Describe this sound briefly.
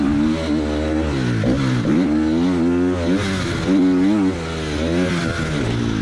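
Dirt bike engine heard from the rider's chest-mounted camera, revving up and falling back again and again as the throttle is opened and closed around a motocross track.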